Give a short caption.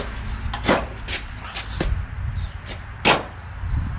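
Scattered clicks and knocks from mower deck spindle parts and hardware being handled, about a dozen sharp taps spread unevenly.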